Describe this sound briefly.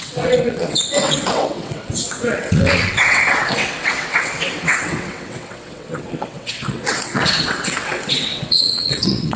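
Table tennis ball clicking off bats and table in quick rallies, echoing in a large sports hall, with indistinct voices around.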